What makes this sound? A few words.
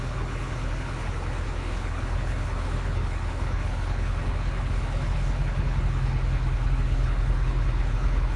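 car engine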